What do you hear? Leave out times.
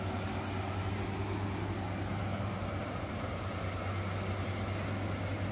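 Bimo tracked rice combine harvester running steadily at close range while working the paddy, its engine and machinery making a constant heavy hum.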